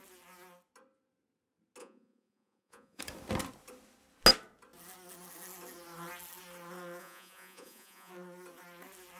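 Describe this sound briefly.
A steady, pitched buzzing drone with wavering overtones.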